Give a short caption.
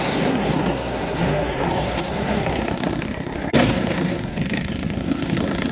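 Small go-kart engine running, growing louder as the kart comes closer.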